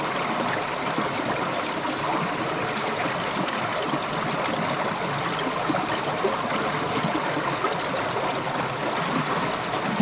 When winter is real winter! Small rivers and streamlets are entwined in ice. There is some little opening just under the passenger's bridge. Dougle recording: first part - omni mics, the second part - omni with geophone on ice.